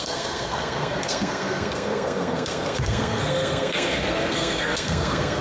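Basketballs bouncing on a hardwood court in a large sports hall: several separate thuds and sharp knocks, with short high squeaks in between and a background of voices across the hall.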